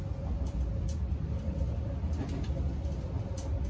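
Interior running noise of a Trenitalia Blues InterCity train in motion: a steady low rumble with a faint steady whine above it.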